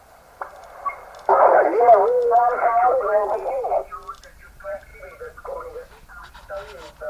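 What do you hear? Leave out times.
Portable HF receiver tuned to the 20-metre amateur band at 14.120 MHz, playing through its small speaker.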